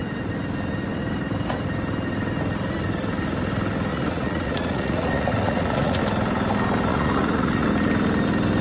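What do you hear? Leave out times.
Skyline logging machinery (yarder and motorized grapple carriage) running steadily under load as a log turn is yarded uphill.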